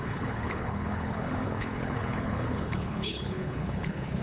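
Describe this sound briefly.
Street traffic: jeepneys and motorcycles passing at low speed, their engines running with a steady low rumble and road noise.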